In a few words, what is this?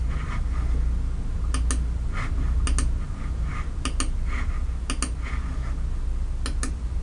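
computer mouse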